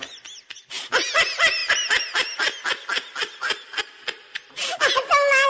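High-pitched laughter, a quick run of 'ha-ha' bursts at about four or five a second, ending in a longer drawn-out laugh that cuts off suddenly.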